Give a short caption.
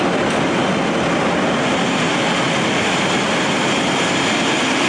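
Steady loud noise inside a C-17 transport in flight: its turbofan engines and rushing air, with a faint high whine that drifts slowly in pitch.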